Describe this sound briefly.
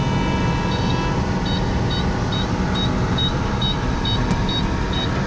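Single-engine propeller airplane's engine and airflow droning steadily inside the cockpit in cruise flight.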